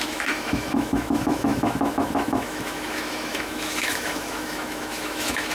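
Spatula knocking against the sides of a jug while stirring soap batter by hand: a quick run of about a dozen knocks beginning about half a second in and lasting under two seconds, with a few scattered lighter clicks later.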